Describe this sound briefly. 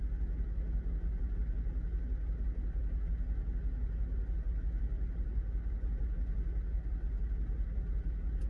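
Truck's diesel engine and road noise heard from inside the cab while driving on a gravel track, a steady low drone.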